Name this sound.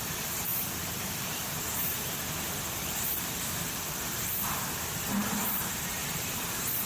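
bird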